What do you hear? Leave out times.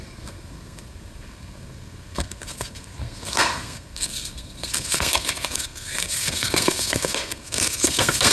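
Rustling and crinkling of paper and thin card being handled.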